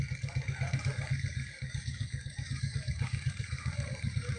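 An engine idling steadily, with a low, even, fast pulse.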